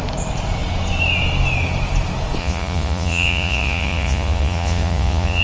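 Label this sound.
turkey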